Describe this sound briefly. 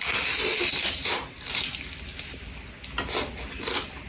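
A person biting and chewing roasted duck.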